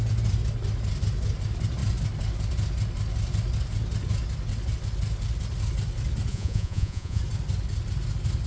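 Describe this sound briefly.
SAAB B17A's 14-cylinder Twin Wasp radial engine idling steadily with its propeller turning, getting slightly quieter over the half-minute.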